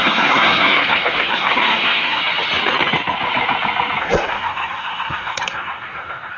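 Passenger train coaches rolling past on the rails, a steady rumble and clatter of wheels on track that fades as the train moves away. A few sharp clicks come near the end.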